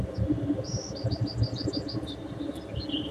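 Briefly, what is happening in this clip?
Birdsong: runs of quick, high chirps that shift in pitch, over a low steady background rumble.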